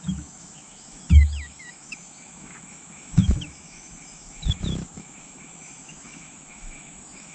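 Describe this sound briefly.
Outdoor pond ambience: a steady high hiss with short bird chirps, broken by several sudden low thumps and splashes.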